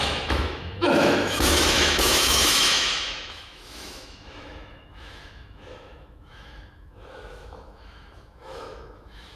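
Loaded barbell with bumper plates dropped onto the gym floor: a few heavy thuds, one after another, as it lands and bounces, each with a short ring. After that comes faint, repeated heavy breathing.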